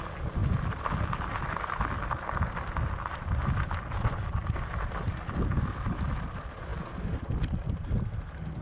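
Salsa Mukluk fat bike's wide tyres rolling over a gravel track, with a constant gritty crackle, while wind buffets the microphone in irregular low gusts.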